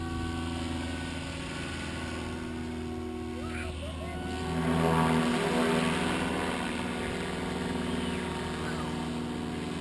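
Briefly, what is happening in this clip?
Goblin 700 radio-controlled helicopter's rotors and drive running with a steady whine.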